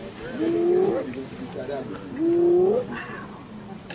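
Hyena calling twice: two drawn-out calls, each held steady and then rising in pitch at its end, one about half a second in and another about two and a half seconds in.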